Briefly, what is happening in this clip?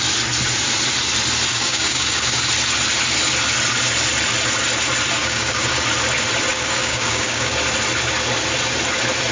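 Bathroom sink tap running, with water pouring into the basin.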